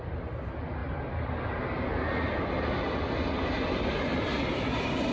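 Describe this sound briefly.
Twin-engine jet airliner passing low overhead on approach to the runway.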